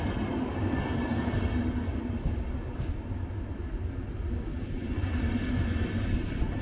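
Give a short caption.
A VR double-deck InterCity train rolling past along the platform.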